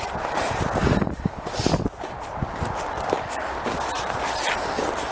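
Footsteps crunching through snow in an irregular walking rhythm, over a steady low rumble.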